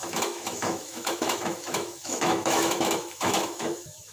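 Spoon scraping and knocking against a metal kadai while onions and spices are stirred in oil, in quick uneven strokes; the stirring eases off near the end.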